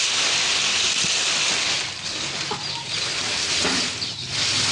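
Sheep feeding at a trough, rustling and munching through chopped fermented forage, with a short knock about three and a half seconds in.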